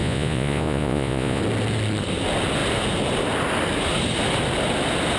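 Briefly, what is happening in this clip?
Heavy steady wind rush on a helmet camera's microphone in skydiving freefall.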